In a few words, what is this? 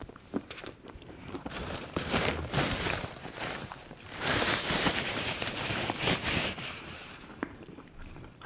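chewing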